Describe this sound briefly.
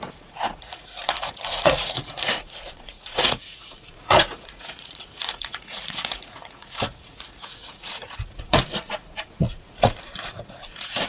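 Cardboard camera packaging being handled: inner boxes and sleeves sliding and knocking, with scattered light taps.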